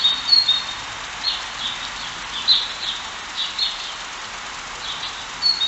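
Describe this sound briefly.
Songbirds singing.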